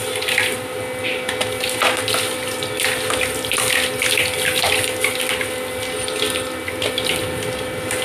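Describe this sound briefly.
Hands swishing and squeezing soft mud in a basin of water: an irregular stream of small splashes, drips and wet crackles as the lumps crumble.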